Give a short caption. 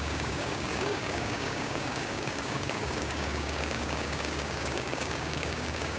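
Steady rain falling on a wet street, an even hiss dotted with many small drop ticks.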